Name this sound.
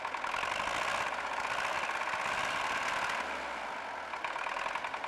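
tractor engine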